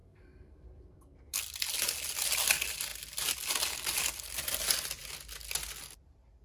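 Clear plastic wrapping crinkling and tearing as it is pulled off a spool of black knotting cord. It starts suddenly about one and a half seconds in and stops abruptly about a second before the end.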